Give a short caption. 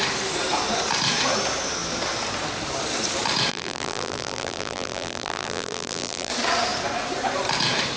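1/12-scale electric RC pan cars racing on a carpet track.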